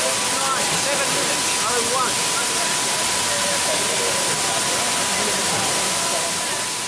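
Open-air athletics stadium ambience: a steady hiss with faint, distant voices of onlookers and a thin, steady high tone underneath.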